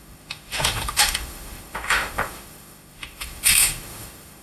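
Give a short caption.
A few short clicks and knocks of parts being handled and fitted as the top cover of a Singer 401a sewing machine is put on and its screw set in.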